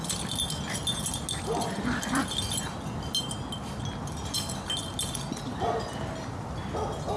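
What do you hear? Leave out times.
Two small dogs playing, mostly quiet: a few soft, brief vocal sounds scattered through, with light metallic tinkling and clicking.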